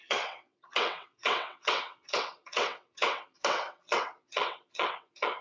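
Chef's knife slicing garlic cloves thin on a plastic cutting board: a steady series of about a dozen knife knocks on the board, a little over two a second.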